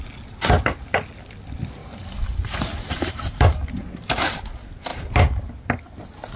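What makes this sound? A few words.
knocking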